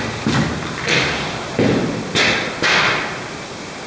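Footsteps on a hard floor, about six steps at an even walking pace, each a short thud with a scuff; the last and loudest comes about three seconds in.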